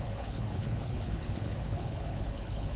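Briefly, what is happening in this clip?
A 383 stroker V8 with Tri-power carburettors, running steadily.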